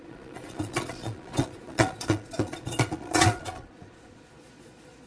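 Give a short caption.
Stainless-steel pots and a steel colander being scrubbed with a sponge in a steel sink, knocking and clinking against each other and the sink in irregular runs, with a thin trickle of tap water.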